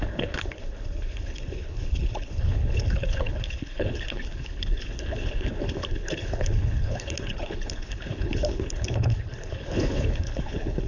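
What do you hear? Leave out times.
Muffled water sloshing and gurgling heard underwater through the camera's housing.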